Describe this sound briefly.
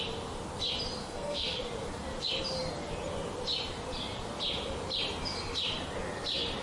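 Birds calling.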